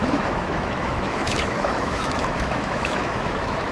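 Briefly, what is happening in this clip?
Fast, cold river current rushing steadily around the wader and the landing net, with a few brief sharp clicks of water.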